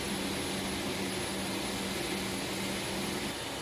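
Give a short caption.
Steady turbine drone with a faint high whine, heard inside the cockpit of a U.S. Air Force MC-130J Commando II on the ground.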